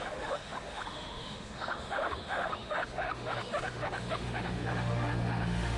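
Guinea pig chewing fresh green leaves: rapid, crisp crunching, several bites a second. A low hum swells under it near the end.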